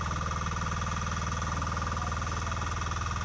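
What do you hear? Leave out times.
Single-cylinder diesel engine of a VST 95DI Ignito power weeder running steadily under load, its rotary tines tilling soil between crop rows, with a fast even chugging.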